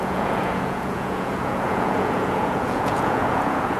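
Steady outdoor traffic noise: an even rumble and hiss of passing vehicles in the distance, starting abruptly at the opening.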